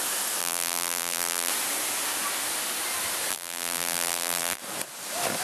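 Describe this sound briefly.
Waterfall rushing, a loud, even hiss of falling water.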